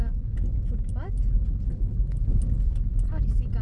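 Steady low rumble of a road vehicle on the move, with brief voices about a second in and again near the end.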